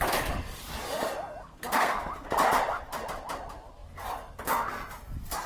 Sound effects > Objects / House appliances
Junkyard Foley and FX Percs (Metal, Clanks, Scrapes, Bangs, Scrap, and Machines) 199
Ambience, Clank, Environment, Junkyard, Machine, Perc, Percussion, rubbish, scrape, Smash, trash, waste